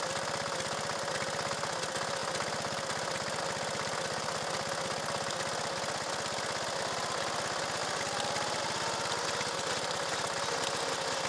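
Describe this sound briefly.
Small engine of a miniature-railway speeder car running steadily as it travels along the track.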